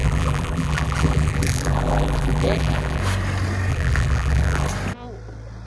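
Boat's outboard motor running steadily at trolling speed, a low drone mixed with wind and water noise. It cuts off abruptly about five seconds in to a quieter background.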